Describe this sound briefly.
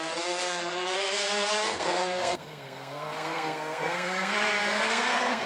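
Mini Countryman WRC rally car's 1.6-litre turbocharged four-cylinder engine revving hard at full attack on a gravel stage, its pitch repeatedly rising and falling.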